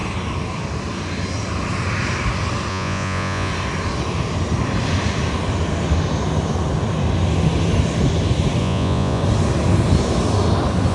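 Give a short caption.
Boeing 737-800's CFM56 turbofan engines running at low power as the jet taxis and turns on the runway.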